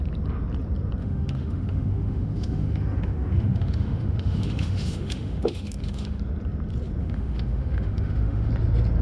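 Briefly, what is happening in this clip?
Stray cats chewing wet food up close: a run of small, irregular wet clicks and smacks.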